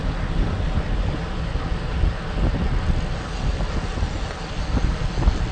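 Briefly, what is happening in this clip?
Wind buffeting the microphone of a camera mounted on a racing bicycle moving at about 25 mph, a steady low rumble mixed with tyre-on-road noise, broken by occasional short knocks.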